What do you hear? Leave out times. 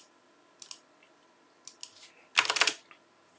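Loud clicking of a Bluetooth computer keyboard being typed on. Scattered single keystrokes come first.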